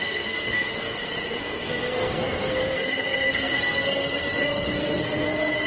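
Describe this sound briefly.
Class 387 Electrostar electric multiple unit pulling out of the platform and gathering speed.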